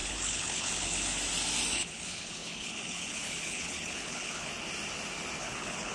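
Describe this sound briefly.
Heavy diesel trucks passing close on a highway. The engine drone and tyre noise swell and fade as each goes by.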